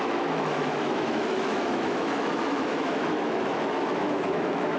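Pack of dirt-track racing trucks at speed, their engines running hard in a loud, steady drone.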